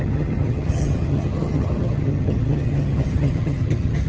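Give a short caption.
Double-stack intermodal train of container well cars rolling past close by: a loud, steady rumble of steel wheels on the rails.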